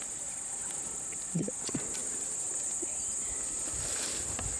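Insects in dry grass making a continuous high-pitched buzzing trill, with a brief thump about one and a half seconds in and a few faint ticks.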